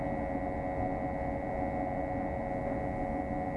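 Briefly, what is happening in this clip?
Steady mechanical drone with a few steady humming tones and a thin, high whine above them, from equipment running while a gas-fired commercial water heater burns.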